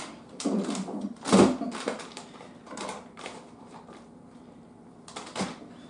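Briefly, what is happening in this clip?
Wooden skewers clicking and tapping against each other and the tabletop as they are handled and fitted into a skewer-and-sweet tower: an irregular scatter of light clicks with a few brief rustles.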